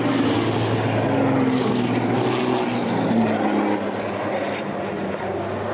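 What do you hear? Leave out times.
Several turbo-diesel racing truck engines running hard as the trucks pass, the engine pitch rising and falling with throttle and gear changes and the sound swelling as trucks go by.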